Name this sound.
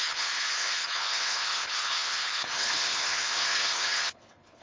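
drill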